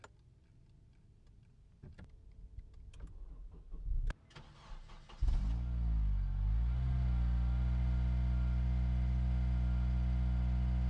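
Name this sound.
car engine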